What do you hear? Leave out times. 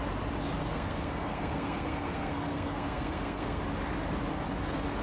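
Singapore MRT train running through a tunnel, heard inside the carriage: a steady rumble of wheels on rails with a constant low motor hum.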